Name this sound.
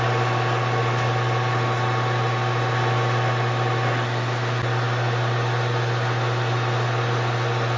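metal lathe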